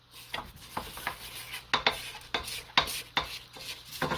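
Spatula scraping thick batter down the sides of a stainless steel stand-mixer bowl, in a run of short, irregular strokes.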